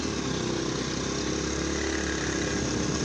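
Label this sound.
motorcycle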